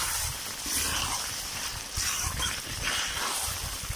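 Metal spatula stirring and scraping chicken liver and intestine around a metal kadhai, with irregular scraping strokes over the sizzling hiss of meat and masala frying down.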